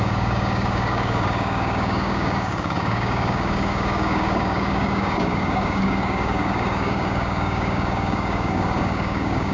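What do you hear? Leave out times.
Small diesel engine running steadily, driving the hydraulic press of a clay brick-making machine, with a few light knocks late on.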